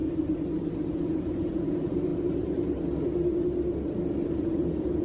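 Steady low droning hum over a low rumble, unchanging throughout.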